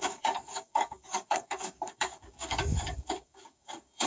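Screwdriver turning out a screw from a PC case's graphics-card bracket: a run of irregular small clicks and ticks of metal on metal, with a soft handling bump about three seconds in.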